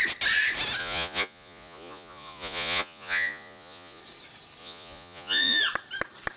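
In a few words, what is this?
animal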